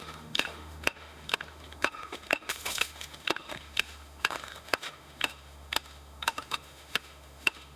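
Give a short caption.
Homemade wooden pickaxe striking and chipping crusted ice on asphalt.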